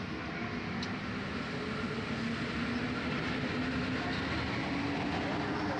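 Rubber-tyred Santiago Metro Line 5 train running through a tunnel, heard from inside the car; the running noise grows steadily louder.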